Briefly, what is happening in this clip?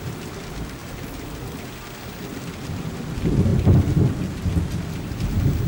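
Steady rain with rolling thunder.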